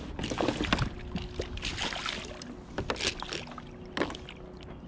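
A hooked fish splashing at the surface beside a plastic kayak as it is landed with a metal lip-gripper. Several sharp knocks and clicks of gear against the hull are mixed in.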